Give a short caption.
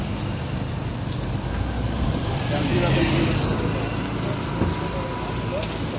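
Town street noise.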